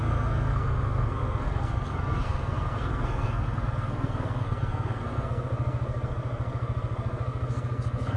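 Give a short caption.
Motor scooter engine running under way.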